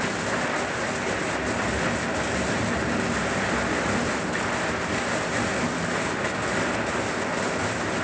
Sound effects > Other
Heavy Rain on Tinroof
This sound was recorded from Oppo F15
rain, raindrops, roof